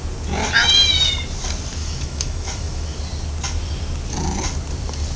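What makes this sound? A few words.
cat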